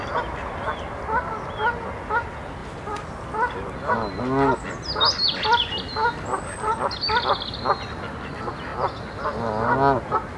Soundscapes > Nature
A morning recording at Wolseley Nature Reserve, Staffordshire. Zoom H6 Studio, Mono. XY Mics.